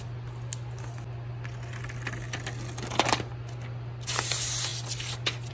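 Cardboard and paper packaging of an iPad mini box being handled: light taps and rustling, a louder clatter about three seconds in, then a brief hissing slide of paper over cardboard near five seconds. A steady low hum runs underneath.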